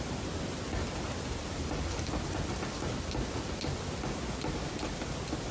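Pen writing on paper: faint, irregularly spaced taps and short scratches as the nib strikes and lifts off the sheet, letter by letter.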